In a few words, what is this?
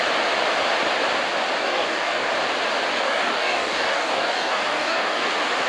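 ocean waves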